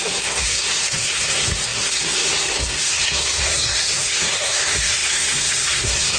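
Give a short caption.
Salmon pieces sizzling steadily in hot oil in a frying pan as they are laid in one by one to fry.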